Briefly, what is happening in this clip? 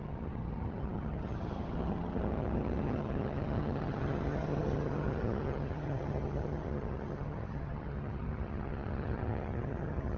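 Drop-through longboard wheels rolling over pavement asphalt with a steady rumble, over road traffic noise.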